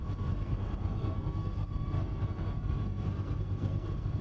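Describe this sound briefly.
Small aircraft's piston engine running at low power during taxi, heard inside the cockpit.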